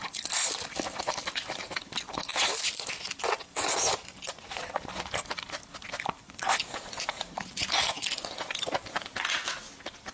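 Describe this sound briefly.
Close-miked eating of whole cooked red shrimp: shells cracking and peeling, biting, crunching and chewing. It comes in irregular clusters of sharp crackles with quieter handling between.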